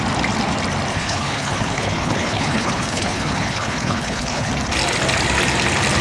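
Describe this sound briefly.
Small park fountain's water trickling and splashing from its bowl into a stone basin.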